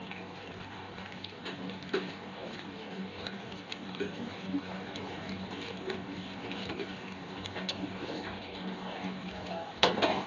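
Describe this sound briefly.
Chicken pieces simmering in oyster sauce in a pan.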